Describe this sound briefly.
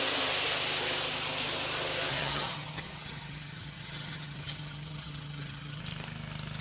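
An engine running steadily at an even speed.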